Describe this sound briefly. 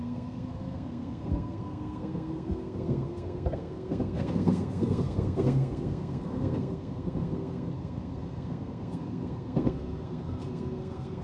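Electric commuter train running, heard from inside the leading car: a motor whine whose pitch climbs as the train gathers speed, over steady running noise with scattered clicks of wheels on the track.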